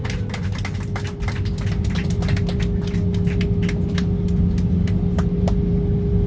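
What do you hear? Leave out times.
Jet airliner heard from the passenger cabin during the landing rollout on a wet runway: a steady low rumble of wheels and engines, with an engine whine slowly falling in pitch as the plane slows.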